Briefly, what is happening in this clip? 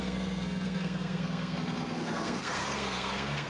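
Diesel engine of a heavy cab-over truck running steadily as it passes close by.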